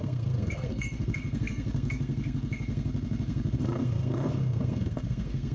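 Bristol Venturi 500 motorcycle idling steadily through an aftermarket Akrapovic M1 slip-on muffler, heard close to the exhaust outlet. A run of short high beeps sounds about a second in.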